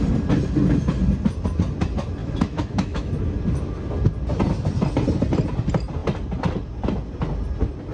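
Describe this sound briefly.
ICF passenger coach rolling along the track, its wheels clattering over rail joints with many irregular sharp clicks and knocks over a steady rumble, heard at the open coach doorway.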